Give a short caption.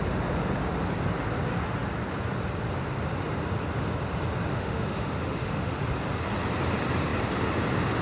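Steady wind and ocean noise: a deep, even rumble with a hiss over it.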